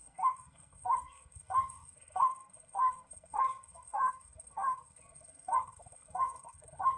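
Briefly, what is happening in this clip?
White-breasted waterhen calling.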